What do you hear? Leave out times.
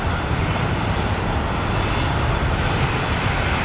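Twin jet engines of an Airbus A330-200 at takeoff thrust, a continuous roar heard from the ground.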